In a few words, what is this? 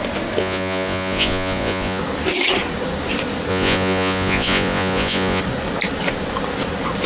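chewing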